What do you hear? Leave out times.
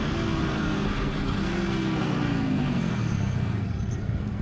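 Motorcycle engine running hard as the bike is ridden.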